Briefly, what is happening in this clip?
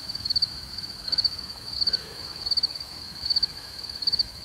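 Crickets chirping: a steady high-pitched trill.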